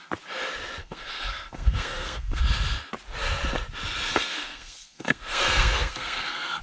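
A man breathing hard close to the microphone, in quick, regular breaths, catching his breath after a steep scramble up a rock face.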